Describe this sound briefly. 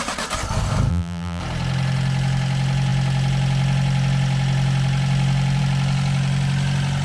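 1953 MG TD Mark II's 1250 cc XPAG four-cylinder engine starting from cold.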